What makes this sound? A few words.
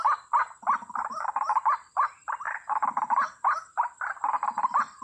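waterhen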